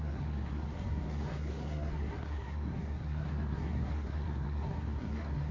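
A fire engine's engine running steadily at a constant low pitch while it pumps water to the hose lines.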